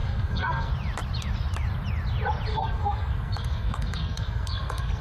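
Horses walking past on a dirt track, their hooves giving scattered sharp clicks over a steady low wind rumble on the microphone. Birds chirp, and short clucking calls sound about half a second in and again around two and a half seconds in.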